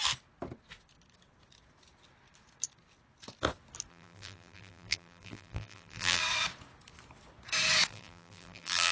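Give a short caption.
Cordless power screwdriver driving screws into black plastic RC-car chassis parts in about ten short trigger bursts, with small clicks of screws and parts being handled between bursts.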